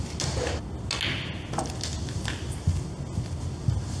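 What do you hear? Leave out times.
Snooker balls being played.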